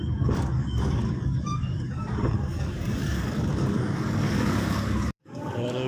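Engine and road noise heard from inside the cab of a small moving vehicle, a steady low rumble. It cuts off abruptly about five seconds in.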